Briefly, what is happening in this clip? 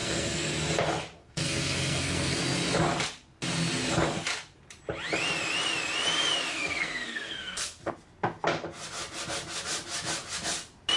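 Electric drill boring holes in an MDF plate in a series of short runs, each a steady motor whine with the bit cutting. In the later runs the whine rises and falls in pitch.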